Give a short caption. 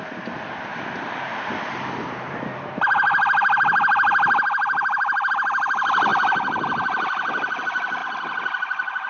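Road traffic passing.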